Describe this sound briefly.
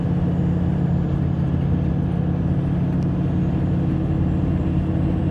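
Steady cabin noise of a vehicle driving at highway speed.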